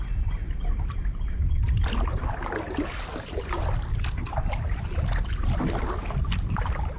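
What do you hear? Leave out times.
Kayak paddle strokes: the blade dipping and pulling through lake water, with irregular splashes and dripping. A low rumble of wind buffets the microphone.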